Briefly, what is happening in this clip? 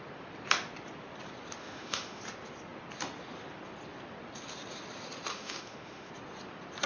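Cut-out construction-paper leaf shapes being handled and laid down on watercolor paper: light paper rustles with about a dozen scattered soft crisp taps and crinkles.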